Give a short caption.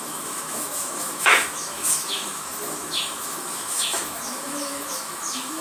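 Kitchen knife chopping tomatoes on a wooden cutting board.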